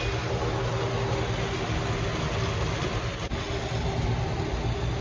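Steady low mechanical hum and rumble, like an engine or machine running in the background.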